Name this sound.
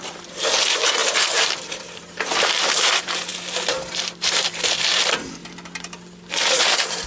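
mechanic work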